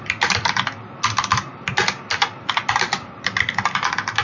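Typing on a computer keyboard: quick runs of key clicks in short bursts, with brief pauses between the bursts.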